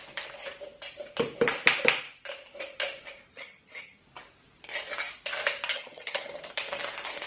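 Tableware being handled: a run of sharp clicks and scrapes, densest about one and a half to two seconds in and again from about five seconds in.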